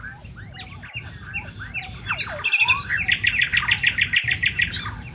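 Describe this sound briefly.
Many birds chirping and calling.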